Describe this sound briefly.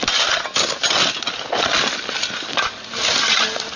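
Metal shovel scraping and scooping gravel and crushed stone on a dirt road to fill potholes.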